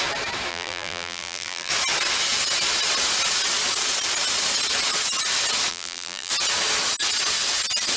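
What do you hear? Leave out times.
Oxy-fuel cutting torch hissing as it cuts through the steel plate of a locomotive saddle tank.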